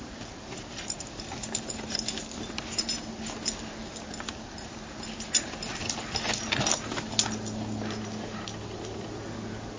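Basset hound puppy snuffling and padding about in shallow snow, with scattered light clicks and crunches. A steady low hum comes in about one and a half seconds in and grows deeper later on.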